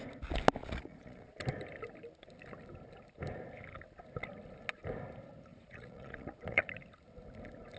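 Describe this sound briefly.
Muffled underwater sound picked up by a submerged camera: a wash of water noise broken by many small clicks and knocks.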